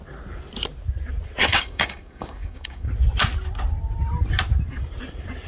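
Footsteps on snow-dusted ground with handheld camera handling, a low rumble of wind on the microphone, and a few sharp clicks. A faint short call is heard about two thirds of the way through.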